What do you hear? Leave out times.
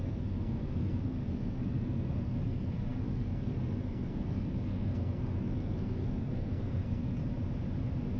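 John Deere S790 combine running under load while harvesting corn: a steady low machine drone that does not change.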